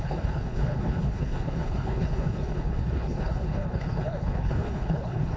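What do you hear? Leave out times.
Steady low road and engine rumble inside a car's cabin cruising at highway speed.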